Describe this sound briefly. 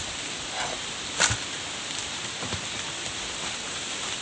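Bamboo poles knocking and clacking together as they are handled and fitted into a shelter frame: a string of sharp, irregular knocks, busiest in the first two-thirds, over a steady high hiss.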